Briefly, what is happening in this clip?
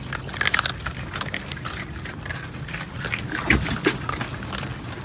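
Raccoons eating dry dog food kibble: a stream of small crunching, smacking and crackling clicks.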